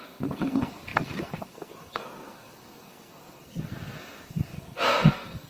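A man's heavy breaths close to the microphone, in two spells, with wind buffeting the mic between them. Near the end a steady, high cicada drone comes in.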